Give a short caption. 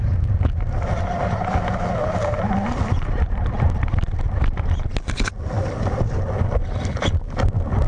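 Traxxas Slash VXL RC truck driving over pavement, heard from a camera strapped to its chassis: a steady low rumble with many rattling knocks from the chassis and wheels.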